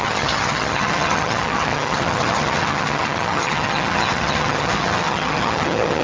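Outdoor garden ambience: a steady hiss of wind with faint buzzing of bees near the water. Near the end, a few sustained ringing tones come in, like a chime.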